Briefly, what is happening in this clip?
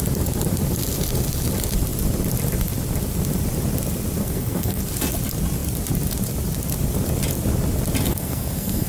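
Wood fire burning: a steady low rush with irregular crackles and occasional sharper pops.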